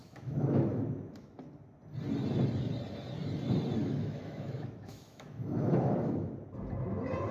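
Bottero 352 BCS automatic glass cutting table at work: its bridge and cutting head travel along their rails in repeated runs of a second or two, each swelling and fading. Near the end a steadier run begins with a rising motor whine.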